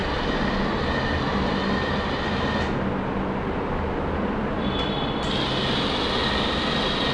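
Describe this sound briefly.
Small DC gear motors of a hobby robot car whirring as it drives and turns on a hard floor.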